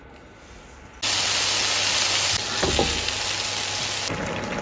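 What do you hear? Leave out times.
A pot of stew boiling hard on the stove.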